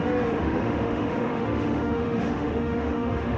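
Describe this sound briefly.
Rajdhani Express passenger coaches running through a station without stopping: a steady, loud rumble of wheels on the rails.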